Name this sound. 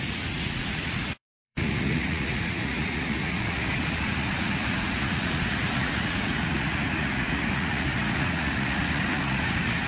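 floodwater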